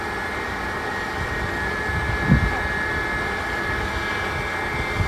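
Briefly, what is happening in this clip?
Machine running steadily: a low drone with a thin, steady high whine on top.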